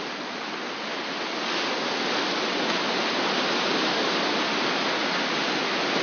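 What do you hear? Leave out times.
Pacific Ocean surf.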